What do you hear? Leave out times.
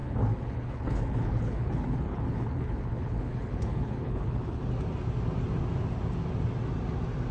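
Inside the cabin of a Mercedes-Benz car at speed: steady engine drone with road and wind rumble.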